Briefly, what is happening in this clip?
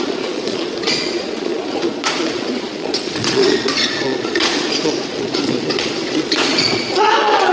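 Badminton doubles rally in a hall.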